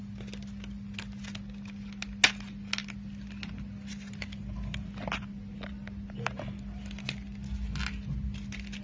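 Cosmetic packaging and lipstick cases being handled: scattered small clicks and crinkling, with one sharper click about two seconds in, over a steady low hum.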